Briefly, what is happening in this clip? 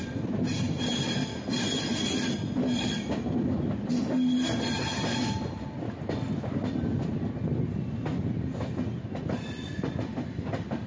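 Express train coaches running on the track, heard from an open coach door: a steady rumble with wheels clattering over rail joints and points.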